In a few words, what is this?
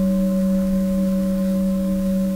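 singing bowl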